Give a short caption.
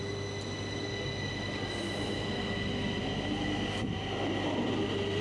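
Stockholm metro train running in the underground station.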